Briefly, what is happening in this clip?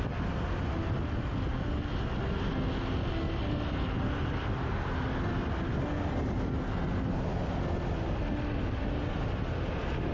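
Steady wind rush and buffeting on a helmet-mounted action camera while riding a motorbike, with the motorbike's engine and road noise running underneath.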